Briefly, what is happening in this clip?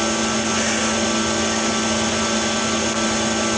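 Steady electrical hum with a few faint clicks.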